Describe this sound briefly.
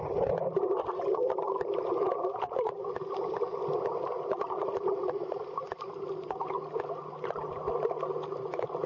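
Underwater sound picked up by a camera held just beneath the sea surface: a loud, muffled, steady rush of water with many small crackles.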